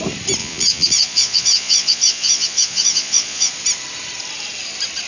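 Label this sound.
toy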